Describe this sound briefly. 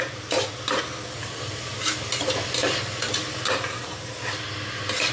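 Slotted steel spoon scraping and clinking irregularly against the inside of an aluminium pressure cooker as chopped vegetables and herbs are stirred, with a steady sizzle of the vegetables frying in ghee underneath.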